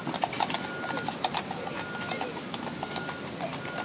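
Hooves of a carriage horse clopping on the paved street in an uneven run of sharp clacks, over steady street noise.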